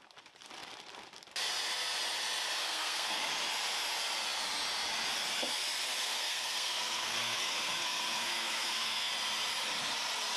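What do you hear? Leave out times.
High-speed grinder with a wire brush wheel running against sheet steel, stripping paint.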